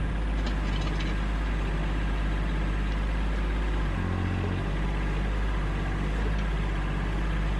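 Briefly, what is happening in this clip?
Diesel engine of a 1991 Kubota B7100 compact tractor running steadily while it powers a Bradco 3265 backhoe digging hardpan. The engine note dips and swells as the hydraulics take load, and there are a few short scrapes and clicks from the bucket working in rocky ground.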